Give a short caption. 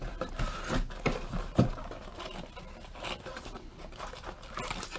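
Cellophane shrink wrap and the cardboard of a trading-card blaster box being torn open and handled: irregular crinkling, rustling and tearing.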